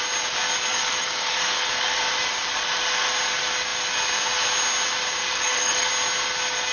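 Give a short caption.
Bob's CNC E3 desktop CNC router carving stars into a painted wooden board: the router spindle runs with a steady high whine over the hiss of the bit cutting wood, its pitch dipping slightly a couple of times.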